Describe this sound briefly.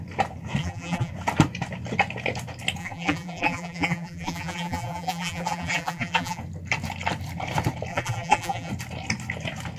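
A dog eating wet food from a plastic tub: continuous wet licking and chewing, with many quick smacks and clicks as its tongue and muzzle work against the plastic.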